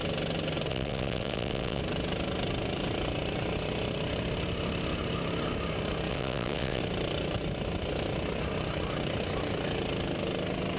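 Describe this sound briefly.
Go-kart engine running hard on track, heard close up from onboard, its pitch rising and falling with the throttle through the corners.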